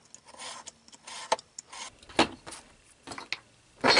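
Utility knife drawn along a steel ruler, cutting through chipboard in several short scraping strokes with a sharp click among them. A louder handling noise comes near the end.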